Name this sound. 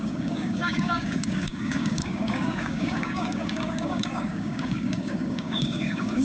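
football kicks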